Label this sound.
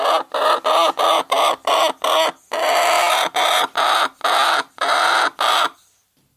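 chicken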